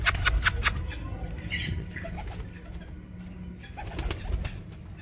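Birds' wings flapping hard as they take off, a quick run of sharp wing claps about six a second, followed by a few short bird calls and softer fluttering, with another brief flurry of flapping about four seconds in.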